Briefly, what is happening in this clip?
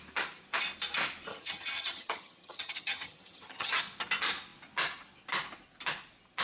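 Hammer striking a steel chisel to carve a block of wood held in a bench vise.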